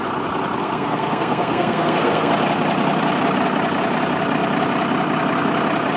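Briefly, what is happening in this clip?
Yard goat terminal tractor's diesel engine idling with a steady drone.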